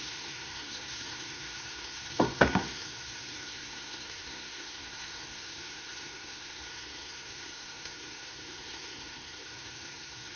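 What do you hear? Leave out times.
Minced garlic and ginger sizzling steadily in hot oil in a wok, sautéing until slightly brown. A few short knocks break in.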